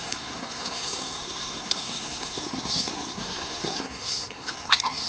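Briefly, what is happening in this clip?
Radio-controlled rock crawlers, a Maverick Scout among them, driving up a dirt and rock slope: their electric motors and geared drivetrains whine in irregular throttle surges, with tyres scrabbling on dirt and stones.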